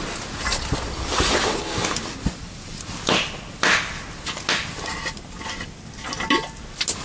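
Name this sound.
handling noise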